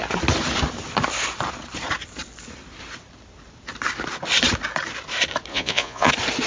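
A cardboard subscription box being opened and its contents handled: rustling of cardboard and paper with scattered taps and scrapes, a short lull about halfway, and a sharp snap near the end.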